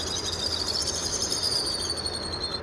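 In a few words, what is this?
insect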